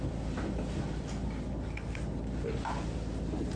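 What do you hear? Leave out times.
Handling sounds as a latex rubber dam is pressed down around a typodont molar: a few short soft knocks and rubs.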